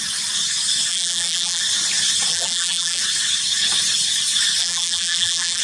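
Steady high-pitched hiss of outdoor background ambience with no distinct events, cutting out abruptly near the end.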